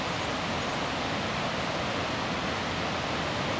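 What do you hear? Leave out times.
Floodwater released through a dam's open spillway, churning over rocks downstream as white-water rapids: a steady, even rush of water that never lets up.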